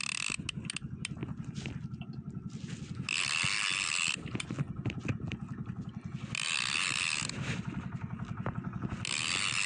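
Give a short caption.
Shimano Torium conventional baitcasting reel being cranked to wind in a hooked fish, its gears giving a fast, steady ratcheting tick.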